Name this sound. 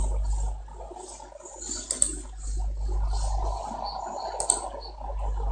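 clicks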